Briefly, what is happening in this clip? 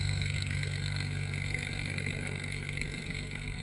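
Beechcraft Bonanza's piston engine and propeller running steadily at taxi power, a low drone that fades as the plane moves away.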